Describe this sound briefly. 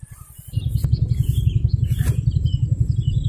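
Outdoor ambience.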